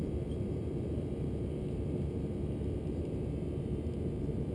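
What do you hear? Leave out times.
Steady cabin roar of an Airbus A321-212 in flight, heard from a window seat beside the wing: its CFM56 turbofan engines and the airflow over the fuselage, with a faint steady hum running through it.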